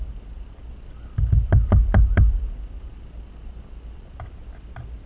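Red-headed woodpecker pecking at food in a feeder tray: a quick run of about five sharp taps of its bill about one and a half seconds in, with a few fainter taps later, over a steady low rumble.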